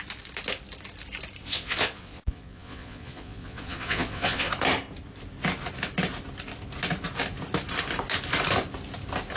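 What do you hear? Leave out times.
Thin aluminium foil hot-pot pan and plastic food packaging being handled and bent into shape: irregular crinkling and crackling with scattered sharp clicks.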